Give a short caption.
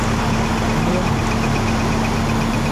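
A bus engine runs with a steady low hum amid city traffic noise, heard from the open top deck of the bus.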